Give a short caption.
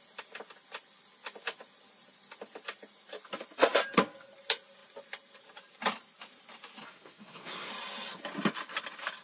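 Kitchen prep: a knife cutting paneer on a wooden chopping board and a wooden spoon stirring chickpeas in a frying pan, heard as scattered irregular clicks and knocks with a light sizzle.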